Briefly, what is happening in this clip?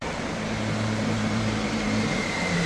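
Slow, congested road traffic: cars and motorcycles crawling through a jam, with steady engine and tyre noise.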